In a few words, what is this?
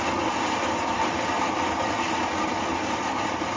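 bandsaw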